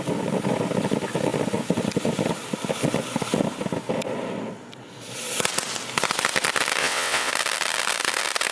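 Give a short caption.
Miracle Fireworks Popcorn M341 ground fountain burning, spraying sparks with a dense crackle.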